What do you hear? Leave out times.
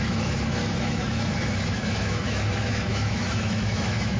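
Turbocharged square-body VW Gol engine idling steadily, freshly started after the car sat unused for a long time.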